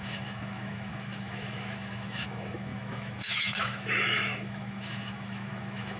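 A metal straight edge clattering once as it is set down, about three and a half seconds in, followed by a short softer scrape, over a steady low hum.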